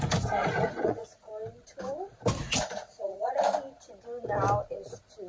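A sheet of patterned craft paper being handled and flipped over on a scoring board, with a sharp paper slap or flap about midway through. A woman's soft, unclear voice murmurs between the paper sounds.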